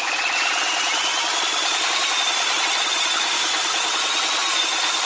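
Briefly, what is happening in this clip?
Caterpillar 3406E diesel being cranked over on its starter without firing.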